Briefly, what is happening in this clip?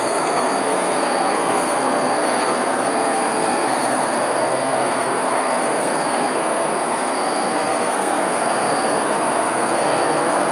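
Evening outdoor ambience: a steady, even rush of noise.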